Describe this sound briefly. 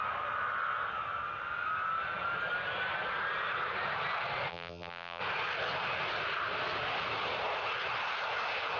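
Ilyushin Il-62 jet airliner landing, its four rear-mounted jet engines heard throughout. A whine falls in pitch as it settles onto the runway.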